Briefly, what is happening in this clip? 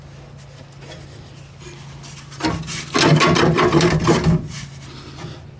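Scattered metal knocks and clanks from work on an old exhaust under a van.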